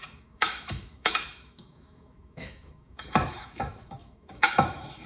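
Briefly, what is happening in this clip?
A fork scraping and clinking against a plate as mashed bananas are pushed off it into a stainless steel stand mixer bowl.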